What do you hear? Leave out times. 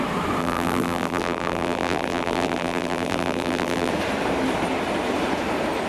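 Steady rumble and clatter of a long freight train of hopper wagons passing close by, the wheels clicking over rail joints.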